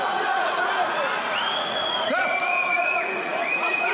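Arena crowd noise at a kickboxing bout, with loud individual shouts and calls from the crowd or corners, and one sharp smack about two and a half seconds in.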